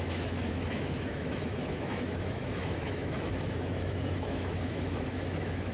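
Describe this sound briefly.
A diesel passenger train running past on the track below, its wheels clicking steadily over the rail joints.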